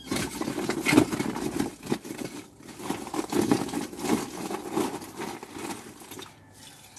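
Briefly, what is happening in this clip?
Hands scooping and handling chunky orchid potting medium, a dense rustling crunch with many small clicks.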